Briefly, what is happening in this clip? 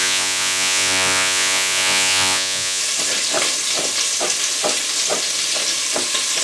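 Diced pork belly sizzling as it renders in a pot, a steady frying hiss.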